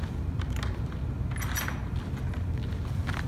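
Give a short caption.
Scattered footsteps and light clicks over a steady low hum.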